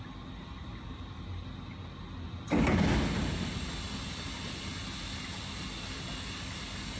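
Diesel particulate filter cleaning machine flushing a blocked filter, with water running through it and a low steady hum. About two and a half seconds in, a sudden loud blast drives spray across the cabinet, and a steady hiss of spray follows.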